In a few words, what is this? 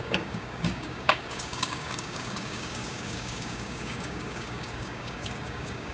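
spatula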